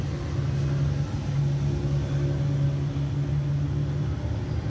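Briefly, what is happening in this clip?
Steady low mechanical drone, even in level throughout.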